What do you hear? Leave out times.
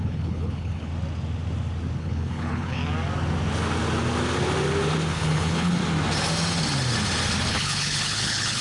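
Off-road 4WD vehicles' engines revving hard, the pitch rising and falling again and again as they climb dirt banks and plough through mud. The sound changes abruptly several times between short clips.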